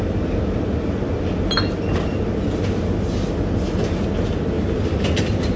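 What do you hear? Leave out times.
Steady low rumbling ambience of a convenience store, with a few light clinks and taps as goods are handled at the counter.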